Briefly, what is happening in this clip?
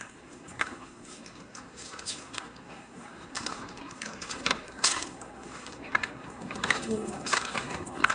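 Irregular clicks, knocks and crunching from a vehicle rolling slowly over a rough dirt track, with tyres on stones and dry ground and the cab rattling.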